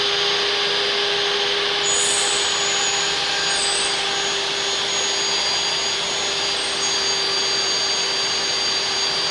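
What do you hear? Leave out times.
Portable table saw running steadily with a constant motor whine over a hiss while it rips strips off a wood sheet.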